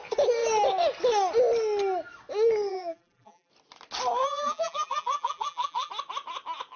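Baby laughing in high-pitched bouts, then after a short break a fast, even run of laughs at about five or six a second.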